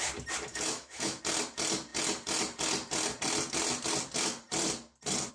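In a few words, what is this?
impact driver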